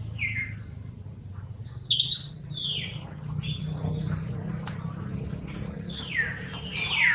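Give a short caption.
Birds chirping over and over in short, high, falling calls.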